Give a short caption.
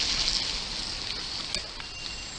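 Wind rushing over the microphone and road noise while riding a Giant Chinook bicycle on asphalt.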